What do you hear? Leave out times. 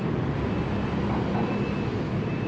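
Steady street traffic noise, with motorbikes and cars going past on a busy road.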